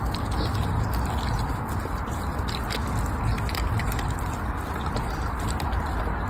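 German shepherd chewing raw chicken, with a few short, sharp crunches among the wet chewing.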